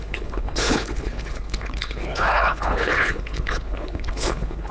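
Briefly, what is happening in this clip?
Close-miked eating of braised pig trotters: biting, chewing and wet mouth sounds.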